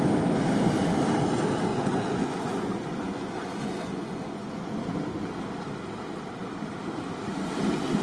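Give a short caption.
Sea waves washing and breaking over a rocky shoreline.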